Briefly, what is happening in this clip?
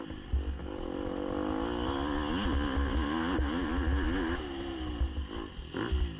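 Dirt bike engine ridden hard on dirt, its revs climbing and dropping again and again as the rider accelerates, shifts and backs off through corners.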